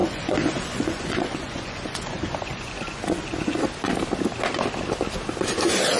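Small plastic Littlest Pet Shop dog figurine tapped and hopped on a wooden tabletop: a scatter of light clicks and knocks, with a short rustle of handling near the end.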